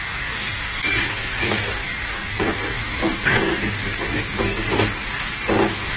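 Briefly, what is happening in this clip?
A wooden spatula stirs and scrapes a shrimp, chicken and shredded cabbage filling being stir-fried in a frying pan, knocking against the pan at irregular moments over a steady faint sizzle.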